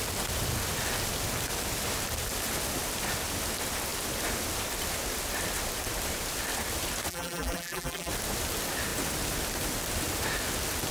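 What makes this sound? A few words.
rain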